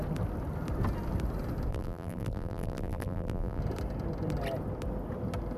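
Steady low rumble of wind and water around a small open boat, with scattered light clicks and a faint steady hum.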